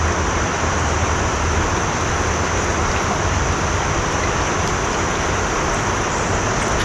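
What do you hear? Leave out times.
Steady rush of river water and wind around a kayak, with a high, steady insect drone underneath.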